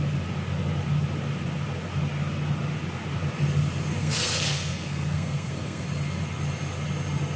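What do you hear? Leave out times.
Steady low machine motor hum that wavers slightly.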